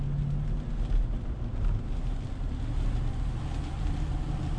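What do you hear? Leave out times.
Inside a car driving on a wet road in rain: a steady low rumble of tyres and engine.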